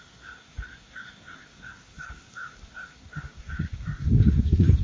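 A bird calling a steady series of short, arched notes, about three a second. From about four seconds in, a loud low buffeting rumble on the microphone rises over it.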